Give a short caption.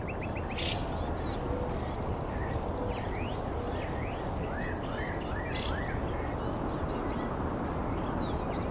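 Outdoor background noise with small birds chirping now and then in short, quick series, over a thin, steady high whine.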